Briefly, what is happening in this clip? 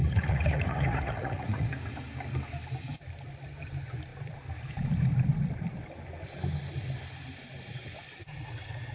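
Scuba diver breathing on a regulator, heard underwater through a GoPro dive housing.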